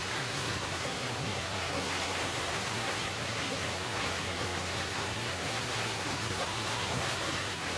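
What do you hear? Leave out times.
Steady rushing of churned water from a passenger boat's wake and hull under way, with a low steady drone underneath.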